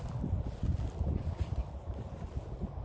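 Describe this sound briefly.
Wind on the microphone outdoors, a steady rustling rush.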